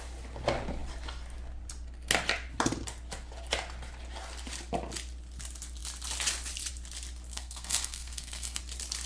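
Trading-card packs handled by hand, their plastic wrappers crinkled and torn open, with scattered sharp taps of packs and cards on the table.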